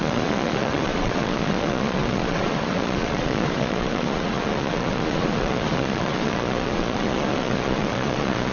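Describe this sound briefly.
Steady rushing of a wide, fast, turbulent river: muddy brown water churning and breaking into white foam.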